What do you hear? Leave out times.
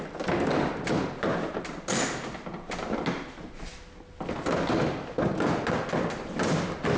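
Front cover of a standing air conditioner being pressed and knocked into place as it is seated on the unit: a series of knocks, clicks and thuds.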